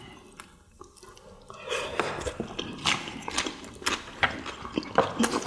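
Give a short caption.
People eating: chopsticks clicking against plates and bowls.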